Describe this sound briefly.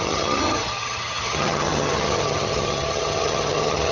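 Large 9-inch angle grinder cutting through the catamaran's fiberglass-and-foam cabin roof, its motor whine falling and rising in pitch as the disc is loaded in the cut.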